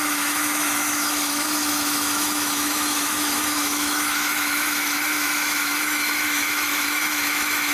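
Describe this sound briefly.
Vitamix blender motor running steadily, blending a broccoli-and-cheese soup, with one steady pitched hum over an even whir. It is a long continuous run, the kind that heats the soup in the jar.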